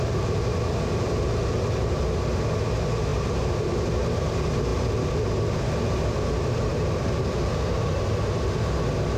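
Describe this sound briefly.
Inside the cockpit of an A-10 Thunderbolt II in flight: the twin General Electric TF34 turbofan engines and the airflow make a steady loud roar with a constant whine.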